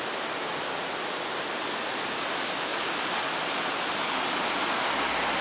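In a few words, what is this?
water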